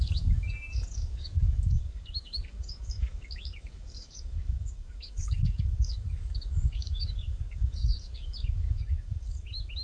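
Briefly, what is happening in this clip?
Small birds chirping and calling all around in a busy, overlapping chorus of short notes.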